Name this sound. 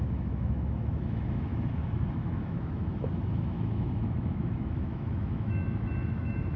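diesel locomotive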